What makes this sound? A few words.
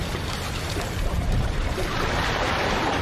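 ocean waves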